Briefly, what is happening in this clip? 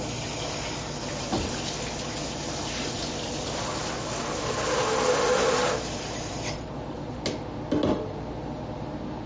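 Kitchen tap running into a sink, growing louder just before it is shut off suddenly.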